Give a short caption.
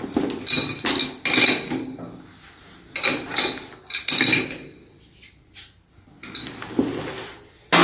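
Metal clinks and rattles of an adjustable spanner on a chrome angle valve and of a braided steel flexible hose and its fittings being handled, in irregular bursts.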